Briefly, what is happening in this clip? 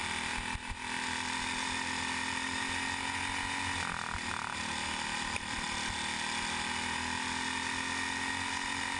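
Racing kart's small engine running loud at high revs under the driver, dipping in pitch and climbing again several times as it slows for the turns and accelerates out of them.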